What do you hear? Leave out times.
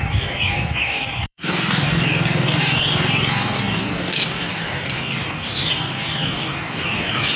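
Roadside outdoor ambience.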